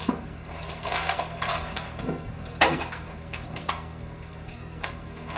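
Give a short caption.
Light metallic clicks and clinks of steel pushrods and valve gear being handled and set into a Mercedes-Benz OM501 diesel cylinder head.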